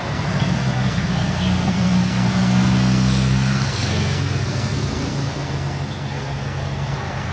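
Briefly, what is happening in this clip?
A large bunch of road-racing bicycles sweeping past: a continuous rush of tyre and wind noise.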